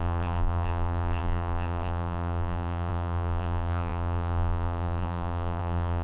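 Waterfowl on the lake calling in a quick run of short calls, about three a second, which stops a little under two and a half seconds in, leaving a few scattered calls. A steady rushing noise runs underneath.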